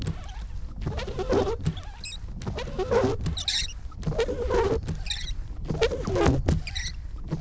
Sound effects > Vehicles
Ford 115 T350 - Windscreen wipers (wet)
115, Ford-Transit, August, France, A2WS, Single-mic-mono, Vehicle, 2003-model, Old, Van, 2003, Ford, T350, Tascam, SM57, FR-AV2, 2025, Mono